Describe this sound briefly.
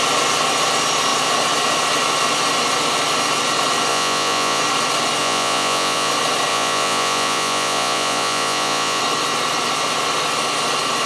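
South Bend 10L metal lathe running steadily, its cutting tool turning a small shaft down to about 0.177 inch for a press fit.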